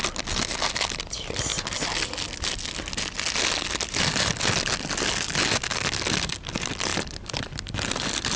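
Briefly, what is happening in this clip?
Plastic packaging crinkling and rustling close to the microphone, with rapid small crackles and a few tearing sounds, as a packet is handled over the food.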